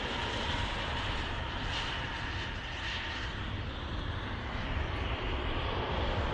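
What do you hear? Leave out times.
Airliner engines at an airport: a continuous rumble and rush that builds gradually louder.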